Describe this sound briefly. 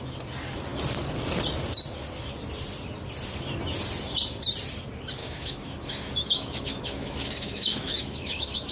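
Caged seedeater, the bird called collarín or setillero (white-collared seedeater), singing: scattered high chirps.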